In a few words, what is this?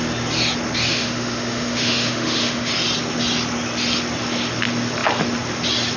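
insects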